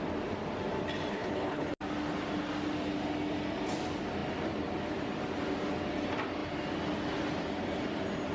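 Holztek heavy-duty CNC nesting router running: loud, steady machine noise with a constant hum, broken by a momentary dropout about one and a half seconds in.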